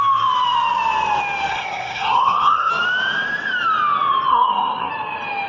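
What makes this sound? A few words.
ambulance siren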